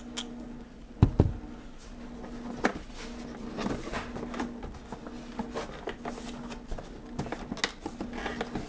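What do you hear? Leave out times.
Cardboard retail box being handled and opened: scattered taps, knocks and rustles as the outer sleeve comes off and the plastic inner tray is set down.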